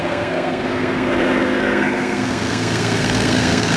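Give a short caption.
P-51D Mustang's Packard Merlin V12 engine and propeller running, the engine note sliding slightly lower as the fighter flies past.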